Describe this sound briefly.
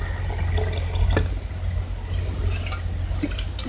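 A kerosene and crushed naphthalene-ball mixture is poured from an aluminium pot into a plastic spray bottle.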